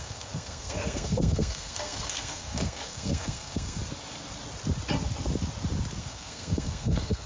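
Ribeye steaks sizzling on a metal mesh grill grate while a metal spatula scrapes under them and flips them, with a few light clicks. Irregular low rumbling gusts of wind on the microphone, strongest about one and a half seconds in and again near the end.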